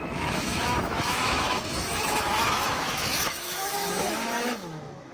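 Drift car at high revs with tyres screeching on the asphalt. The engine revs fall away about three and a half seconds in, and the sound drops off.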